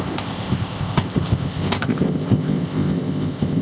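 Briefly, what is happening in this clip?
Rattan sword blows in SCA armoured combat striking shields and armour.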